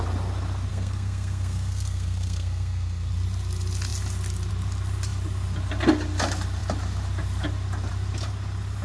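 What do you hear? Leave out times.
Diesel engine of a Case 770 backhoe loader running steadily at low revs, with a few sharp knocks and scrapes from the bucket working a gravel pile.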